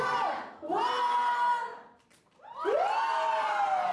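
Crowd cheering and shouting in loud surges, with long drawn-out yells. It drops away briefly a little past halfway, then swells up again, greeting the judges' verdict.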